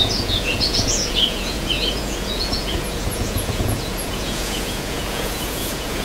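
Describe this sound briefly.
European pied flycatcher singing faintly through an open window.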